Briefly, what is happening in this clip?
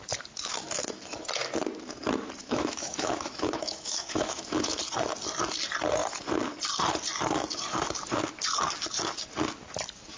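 Ice bitten and chewed close to the microphone, a fast run of sharp crunches.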